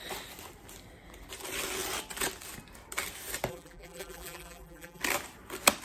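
Packaging rustling and crinkling as the next book is unwrapped and handled, with scattered sharp crackles and taps, the loudest near the end.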